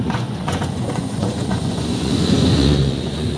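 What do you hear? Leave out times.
Auto-rickshaw in motion, heard from inside.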